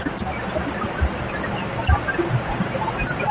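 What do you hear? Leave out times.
Computer keyboard being typed on: faint, irregular key clicks in quick runs.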